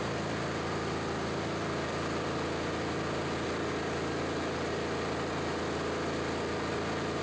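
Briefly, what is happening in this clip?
Esteban 9-in-1 multi-purpose chopper-shredder running steadily: a loud, even machine hum and whir that holds the same pitch throughout.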